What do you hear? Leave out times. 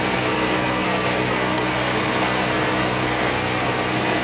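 Piper Archer's single piston engine and propeller droning steadily in level cruise flight, with an even hiss of airflow, heard from inside the cabin.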